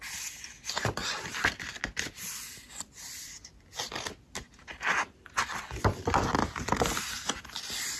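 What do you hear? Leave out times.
Pages of a CD album's photobook being turned one by one.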